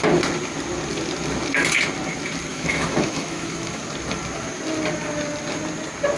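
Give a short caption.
Thick milky porridge bubbling and sloshing in an aluminium pan as a spoon stirs it, with three sharp knocks of the spoon against the pan.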